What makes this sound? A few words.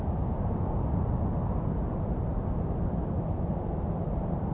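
ambient noise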